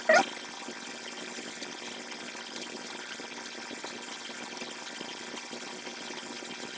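A short laugh right at the start, then near silence: faint room tone with a few soft ticks.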